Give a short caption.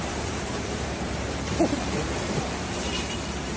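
Ryko Soft Gloss Maxx 5 automatic car wash running: water spraying and cloth brushes spinning, a steady rushing hiss.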